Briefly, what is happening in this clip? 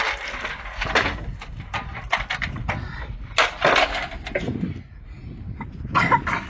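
Yellow metal toy dump truck and toy front loader handled and knocked together in sand: a few scattered clanks and scrapes.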